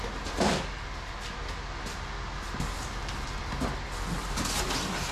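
One sharp thump about half a second in, then softer scraping and rustling of a cardboard box as it is set on a stack of boxes and its flaps are pulled open.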